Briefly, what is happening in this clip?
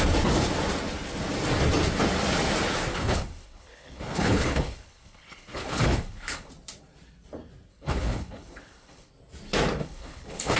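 Scrap metal being handled and loaded.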